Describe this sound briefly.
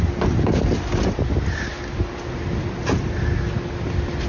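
Luggage being loaded into a car trunk: bags shuffled and set down with a series of short knocks, clicks and thuds from handles, buckles and the trunk floor, over a steady low hum.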